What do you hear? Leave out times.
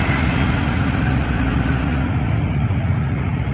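Diesel-electric locomotive engine running with a steady low hum as the train pulls away.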